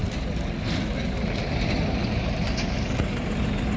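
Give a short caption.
Outdoor ambience on an airport apron: a steady low rumble of wind and distant machinery with indistinct voices of people walking and talking.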